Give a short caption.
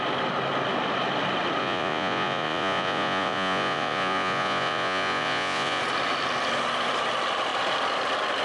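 KiHa 181-series diesel railcar set pulling slowly out and passing close by, its diesel engines running steadily under load.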